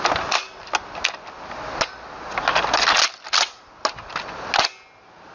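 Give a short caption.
Sharp plastic clicks and snaps of a Nerf Vortex FuseFire blaster being primed with its pullback and fired, some in quick clusters.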